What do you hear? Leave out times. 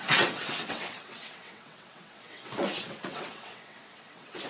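Dogs play-fighting, the big dog mouthing the small dog's head without biting: irregular bursts of dog sounds and scuffling in clusters, with short lulls between them.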